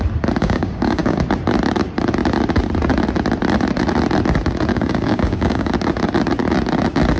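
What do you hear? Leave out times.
Fireworks display: a dense barrage of aerial shells bursting in rapid succession over a continuous roar of bangs and crackle.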